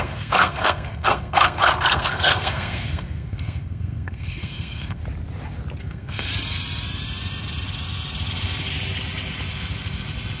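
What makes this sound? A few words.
RC car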